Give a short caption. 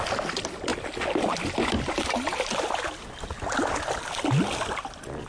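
A hooked largemouth bass thrashing at the surface beside a kayak, throwing up repeated, irregular splashes of water.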